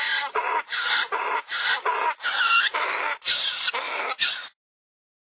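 A run of about a dozen short, breathy vocal bursts, two or three a second, that cuts off suddenly about four and a half seconds in.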